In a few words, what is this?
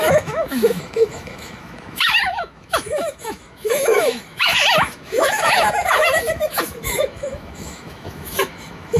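dog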